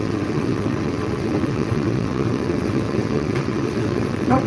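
Steady low hum of a running fan motor, with a brief voice sound about four seconds in.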